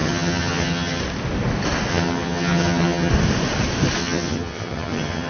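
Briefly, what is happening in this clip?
Sea waves surging and breaking against an icy embankment wall, the wash swelling and falling again and again, with wind buffeting the microphone.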